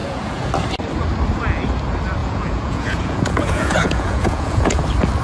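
Outdoor ambience: a steady low rumble under a light haze of noise, with faint distant voices and a few short knocks or clicks.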